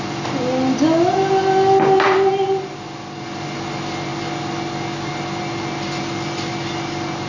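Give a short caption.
Kitchen clatter of pans and utensils.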